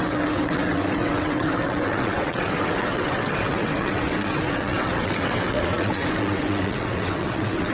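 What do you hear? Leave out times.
Bouillon cube production-line machinery running: a steady mechanical hum and rattle, with light clicks and ticks scattered through it.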